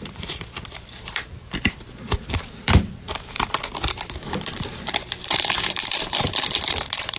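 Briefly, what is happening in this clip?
Trading cards being handled, with scattered soft clicks and taps.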